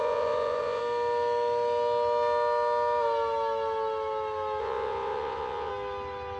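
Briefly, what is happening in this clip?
Mini Hurricane rotating siren on a pole winding up from a low growl to a loud, steady two-note wail.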